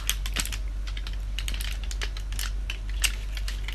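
Handling noise close to the microphone: fingers turning a piece of chocolate against a cardboard advent-calendar box, heard as a quick, irregular run of light clicks and taps.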